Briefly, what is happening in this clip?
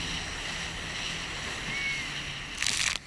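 Jet ski running across choppy sea: a steady rush of wind and water spray over a low engine hum.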